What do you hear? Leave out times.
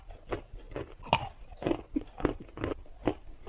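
A piece of chalk being crunched and chewed in the mouth.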